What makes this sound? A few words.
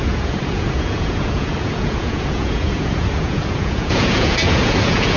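gear handling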